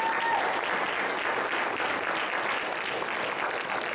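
Theatre audience applauding, a dense steady patter of many hands clapping, with a short whoop from one voice right at the start.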